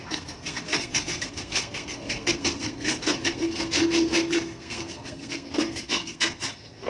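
Steel trowel scraping and chopping cement mortar on a mortar board, a quick run of short scrapes and taps several a second that stops near the end. A short low steady tone sounds in the middle.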